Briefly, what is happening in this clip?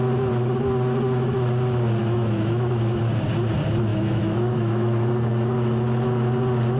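Unlimited hydroplane's turbine engine running at racing power, heard onboard.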